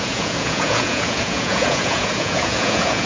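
Stream water flowing steadily, an even rushing noise.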